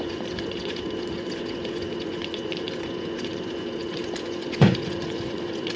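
Slices of canned chicken luncheon meat frying in shallow oil in a wok: a light, irregular crackling sizzle over a steady hum, with one louder knock about four and a half seconds in.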